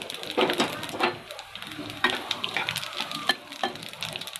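Cumin and fenugreek seeds with chopped garlic sizzling in hot mustard oil in a kadhai, with irregular sharp crackles and pops, while a spatula stirs through the pan near the end.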